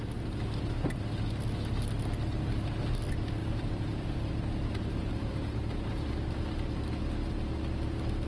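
Vehicle driving slowly up a rough dirt road, heard from inside the cab: a steady low engine and road drone with scattered small clicks and rattles.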